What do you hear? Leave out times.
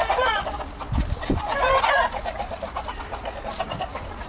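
Chickens clucking over and over.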